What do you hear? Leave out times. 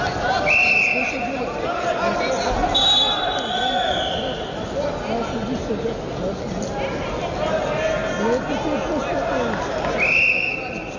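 Voices echoing in a large sports hall, with four short high squeaks of wrestling shoes on the mat as the wrestlers grip and push on their feet.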